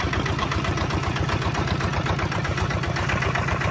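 Kubota RT155 single-cylinder diesel engine on a walk-behind tiller, running steadily with a rapid, even chug.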